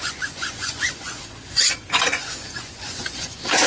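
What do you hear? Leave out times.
Rustling and scraping of a cloth wiping up spilled coffee on a tent floor, in irregular short strokes with a few light knocks and clinks among them.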